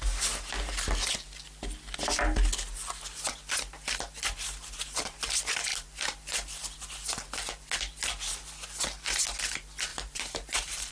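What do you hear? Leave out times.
A deck of oracle cards being shuffled by hand: a long run of quick, light clicks of card against card.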